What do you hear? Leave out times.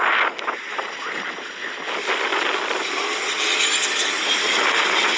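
Flatbed pickup truck's engine running under load as it tries to tow a motorhome stuck in soft sand.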